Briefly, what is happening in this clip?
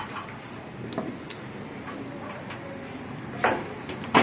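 Scattered metallic clicks and knocks as hands and pliers work on the wiring and gas valve inside an opened instant gas water heater, a handful of sharp taps at irregular moments over a faint steady background.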